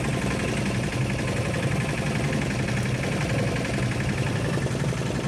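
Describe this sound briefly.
Fishing boat's engine running steadily with an even, unbroken drone.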